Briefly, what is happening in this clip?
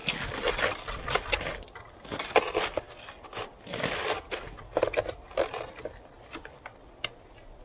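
Close handling noise of someone setting up a tripod while kneeling in snow: snow crunching and clothing rustling, with small clicks and knocks from the tripod legs and head. The scraps come irregularly.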